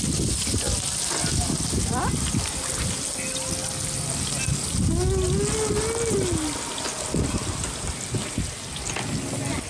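A tabletop grill sizzling steadily, with a woman's long hummed 'mmm' of enjoyment, rising and falling, about five seconds in as she eats a grilled oyster.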